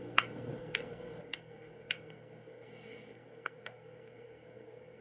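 Scattered light clicks and taps of fingers handling the plastic case of a power bank, with two clicks close together about three and a half seconds in as its side power button is pressed.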